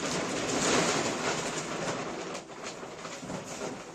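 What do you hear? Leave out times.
Coarse rustling and scraping of sheep feed being stirred and mixed by hand.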